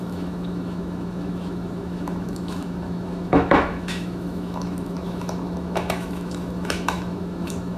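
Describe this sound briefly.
Eating a meal at a table: scattered small clicks of cutlery and dishes.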